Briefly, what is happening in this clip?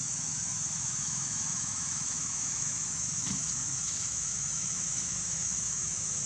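Steady outdoor background noise: a low rumble under a constant high hiss.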